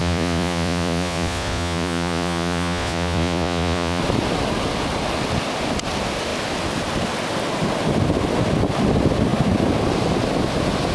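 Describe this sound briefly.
Ocean surf breaking and washing up a sandy beach in a steady, loud rush, with wind buffeting the microphone.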